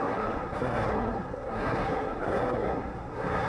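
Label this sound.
breathing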